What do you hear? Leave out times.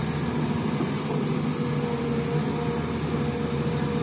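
Crawler excavator's diesel engine running steadily under load as it scoops soil and loads it into a dump truck.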